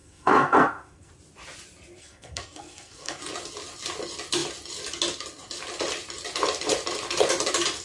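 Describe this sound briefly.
Wire whisk stirring butter into thick custard in a stainless steel pot, a continuous run of quick scraping clicks of the metal whisk against the pot's sides and bottom.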